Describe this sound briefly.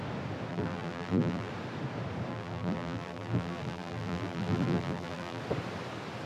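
Fast white-water mountain river rushing over rocks in a steady roar.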